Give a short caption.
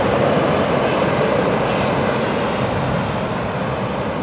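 Road traffic going round a roundabout: cars and lorries passing close, with a rigid livestock lorry and drawbar trailer going by.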